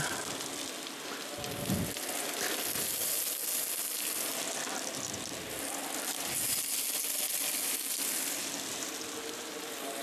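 Rendered beef fat sizzling in a frying pan, with a steady hiss and many small pops.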